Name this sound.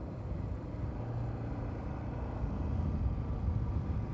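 motorcycle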